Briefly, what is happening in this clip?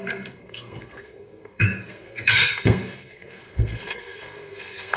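Metal fork knocking and scraping against a ceramic plate, eight or so separate clinks.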